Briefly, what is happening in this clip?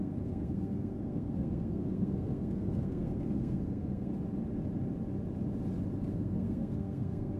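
Mitsubishi Pajero Mini driving at a steady speed, heard from inside the cabin.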